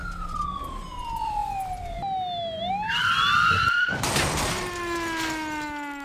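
Police siren wailing, its pitch sweeping slowly up and down, cut by a loud crash with breaking glass about three and a half seconds in, followed by a falling tone that fades out.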